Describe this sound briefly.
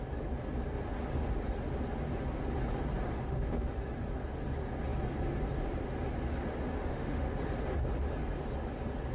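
Road noise of a car driving in slow traffic, heard from inside the cabin: a steady low rumble of tyres and engine, with a few brief thumps.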